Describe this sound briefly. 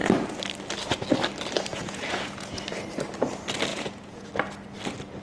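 Hands rummaging through a box of motorcycle parts and packaging: crinkling and rustling of wrappers and cardboard, with irregular sharp clicks and knocks of items being handled.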